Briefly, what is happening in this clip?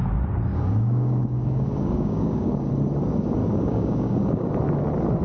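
Car engine idling at a stop.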